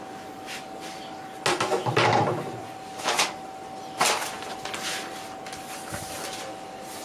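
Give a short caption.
Steel shamshir blade slicing through a sheet of paper in a sharpness test.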